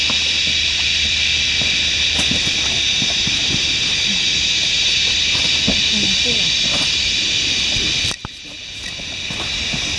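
Loud, steady high-pitched drone of a cicada chorus, which cuts off abruptly near the end, leaving much quieter forest sound.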